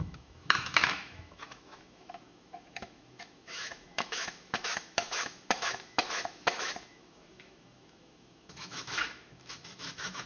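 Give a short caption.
Cucumber being shaved into thin ribbons on a plastic mandoline slicer.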